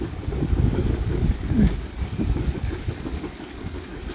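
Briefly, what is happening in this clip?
Low wind noise on the microphone, with the faint scrape of a coin scratching the coating off a scratch-off lottery ticket.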